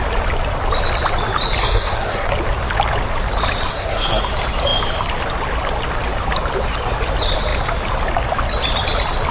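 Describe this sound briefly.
A small stream babbling steadily, with birds giving short high chirps in scattered groups over it.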